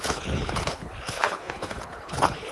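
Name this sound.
footsteps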